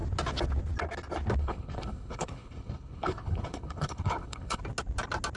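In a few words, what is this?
hand tools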